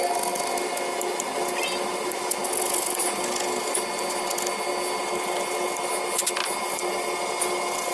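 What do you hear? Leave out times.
A small power tool runs steadily while it cleans old gasket material off an engine's thermostat housing seal surface.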